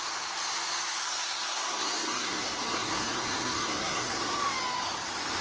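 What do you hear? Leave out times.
Electric hand drill boring into a wooden panel, running steadily with a high whine at times.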